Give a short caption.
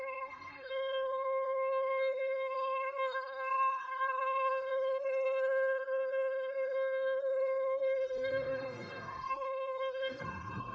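ASC T-128 electromechanical tornado siren sounding a steady, unwavering alert tone. Its single rotating horn makes the sound swell and fade as it turns toward and away.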